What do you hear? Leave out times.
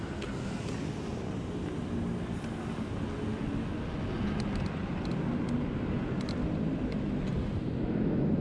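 Wind and tyre rumble from riding a Zero 10x electric scooter, a dense low rush that grows gradually louder.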